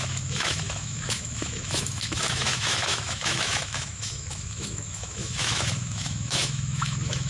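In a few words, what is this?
leaves rustling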